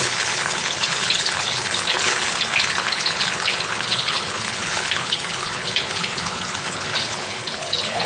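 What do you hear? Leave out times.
Food sizzling in hot oil in a nonstick wok, stirred with a spatula.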